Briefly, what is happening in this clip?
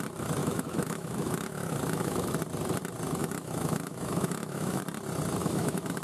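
Go-kart engines, 5 hp Briggs & Stratton flathead single-cylinders, running and revving as karts circle a dirt oval.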